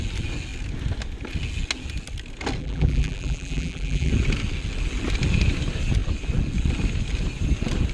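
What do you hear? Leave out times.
Mountain bike descending a dry dirt trail: wind buffeting the microphone as a heavy uneven rumble, with tyres running over dirt and frequent sharp clicks and rattles from the bike over the bumps.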